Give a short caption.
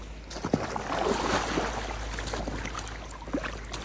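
Hooked rainbow trout splashing repeatedly in shallow water as it is brought in, over the steady rush of the river.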